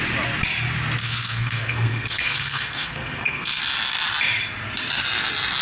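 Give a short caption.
Stick (arc) welder crackling in four short bursts as tack welds are laid on a Yamaha Mio scooter's steel frame tube.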